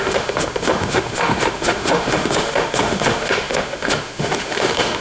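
Small plastic clicks and rubbing in a quick, irregular run, from hands working a 12-volt accessory socket into the plastic dash panel of a Ski-Doo snowmobile.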